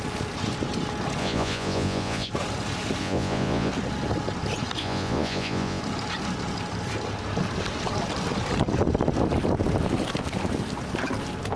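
Wind buffeting the microphone over the steady noise of a sport-fishing boat under way, with water washing and splashing alongside as a hooked dorado thrashes at the surface.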